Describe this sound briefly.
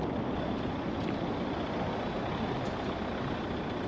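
City street traffic noise.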